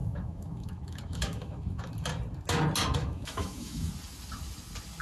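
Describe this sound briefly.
Intermittent handling sounds: wood knocking and rubbing as pieces are fed into a small metal wood stove, broken by a few sharp knocks and clicks.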